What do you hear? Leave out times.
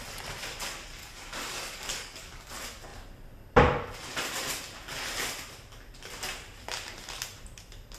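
A clear plastic bag of dried mushrooms rustling and crinkling as it is handled.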